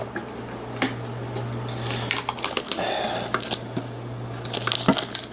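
A metal Pokémon card tin being handled and unwrapped by hand: irregular crinkles, rustles and light clicks, over a steady low hum.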